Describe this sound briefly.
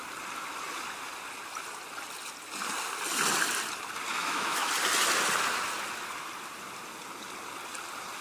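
Ocean surf: waves breaking and washing back.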